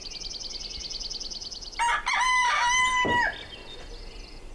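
A rooster crows once, about two seconds in: a few short notes and then a long held note that drops away at the end. Behind it, a small songbird sings a fast, high, even trill that breaks off for the crow and starts again at the end.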